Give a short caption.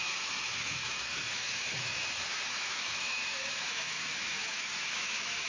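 Steady hissing noise with a faint high whine, the sound of a machine or power tool running on a construction site.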